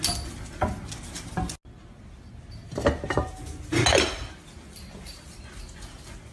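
Ceramic dog-treat jar being opened, its lid clinking against the rim, loudest about four seconds in. A few lighter clicks and knocks come before it.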